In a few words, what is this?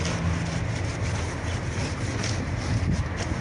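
pressure washer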